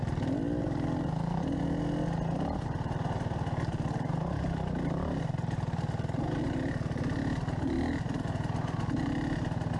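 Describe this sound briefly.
Motorcycle engine running steadily while riding, with a strong, even low drone and no let-up.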